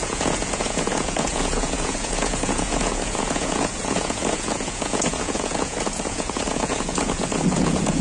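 Gentle rain falling steadily on trees and grass, with many separate drops heard close by. Near the end a low rumble of thunder starts to build.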